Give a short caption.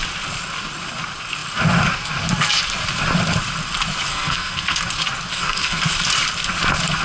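Mountain bike riding along a dirt singletrack: tyres rolling over the dirt and the bike rattling over roots and bumps, heard from a camera carried on the ride.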